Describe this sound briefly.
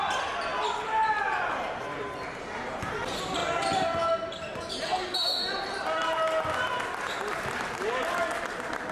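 Basketball being dribbled on a hardwood gym floor during live play, with players' and spectators' voices echoing in the large hall.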